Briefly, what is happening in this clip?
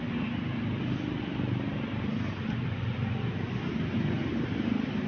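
A large diesel bus engine idling with a steady low rumble.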